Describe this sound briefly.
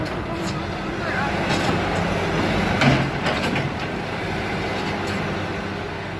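Diesel engine of an Escorts backhoe loader running steadily during demolition.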